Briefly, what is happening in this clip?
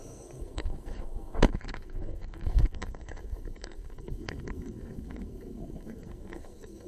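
Underwater ambience of a scuba dive.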